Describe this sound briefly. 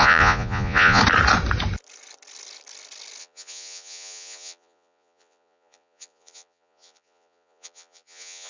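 Plastic RC motorcycle fairing being cut with a bare hacksaw blade.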